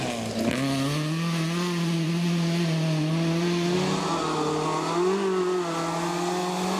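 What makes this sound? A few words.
car engine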